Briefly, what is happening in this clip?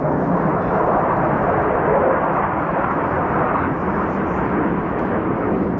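Jet roar of KAI T-50 aircraft flying an aerobatic display, a steady rumble that swells and eases slightly.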